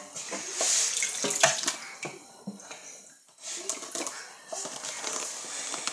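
Kitchen tap running into a stainless steel sink while a hairbrush is rinsed under it; the water sound breaks off briefly about halfway through, then carries on.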